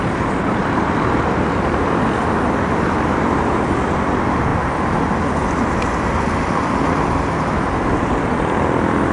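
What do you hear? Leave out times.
Airbus A350-900's Rolls-Royce Trent XWB turbofan engines on a landing approach.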